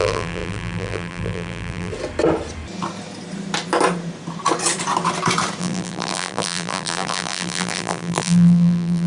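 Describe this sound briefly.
Hands handling wooden strips and a steel ruler and try square on a workbench: a string of sharp knocks, taps and clinks.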